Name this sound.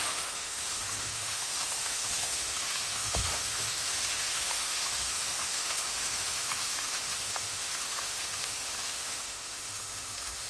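deep frying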